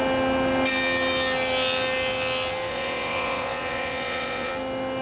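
Jointer running with a steady low hum. From about a second in until near the end, a faint hiss of the cutterhead planing a board's edge as it is fed across the bed.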